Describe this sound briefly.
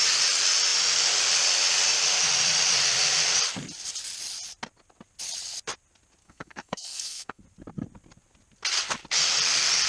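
Angle grinder spinning a brass wire cup brush against the air compressor's gasket surfaces to strip off old gasket material.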